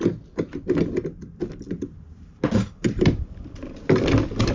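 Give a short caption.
Irregular knocks and clatter of equipment being handled in the back of a box truck, as a drum-type power drain auger and its coiled cords are grabbed and moved.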